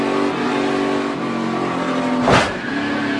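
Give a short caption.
NASCAR stock car's V8 engine running at racing speed, heard from inside the cockpit.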